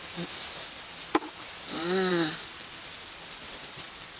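A woman's short drawn-out exclamation, rising then falling in pitch, about two seconds in, over a steady hiss. A single sharp click comes just before it.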